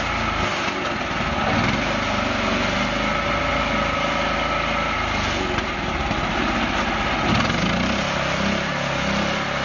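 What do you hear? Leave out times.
Small engine of a mini tractor running under load as it tries to pull out of mud, its pitch rising and falling several times as it is revved.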